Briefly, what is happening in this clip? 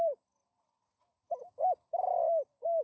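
Spotted dove cooing.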